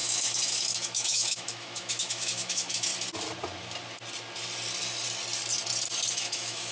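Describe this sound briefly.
Pen and utility knife scratching and scraping on styrofoam sheets as a circle is marked and cut out: a dense run of quick scratchy clicks and rubs, over a steady low hum.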